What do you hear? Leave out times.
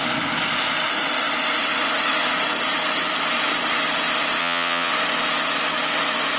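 A John Deere S650 combine and a John Deere 8285R tractor running steadily side by side as the combine harvests corn and augers the grain into a cart.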